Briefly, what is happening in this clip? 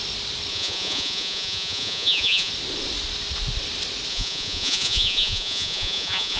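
Birds chirping in short scattered calls.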